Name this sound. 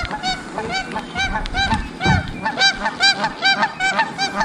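goose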